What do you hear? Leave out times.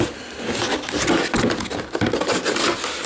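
Cardboard boxes and packing being handled by hand and pulled out of a packed carton: continuous scraping and rubbing of cardboard on cardboard, with many small knocks and crinkles.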